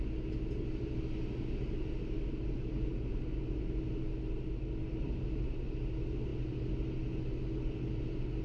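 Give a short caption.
Lint 41 diesel railcar running at speed, heard from inside the driver's cab: a steady rumble of engine and wheels on rail, with a constant low drone and a held higher hum.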